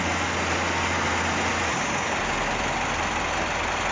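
Diesel engine of a CAT 928G wheel loader running under load as it lifts a bucket of sand, with its deep low note shifting about two seconds in.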